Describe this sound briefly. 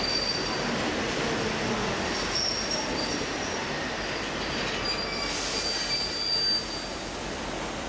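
Locomotive-hauled passenger carriages rolling slowly to a stop at a platform: a steady rumble with short, intermittent high-pitched wheel squeals as the train brakes.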